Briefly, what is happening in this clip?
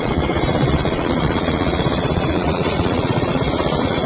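Helicopter rotor and engine running, a steady noise that holds at one level.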